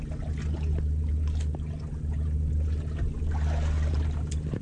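Fishing boat's engine running under power with a steady low drone. It comes up in level over the first half second, then holds even.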